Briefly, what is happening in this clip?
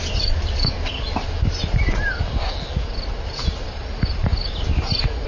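Outdoor ambience.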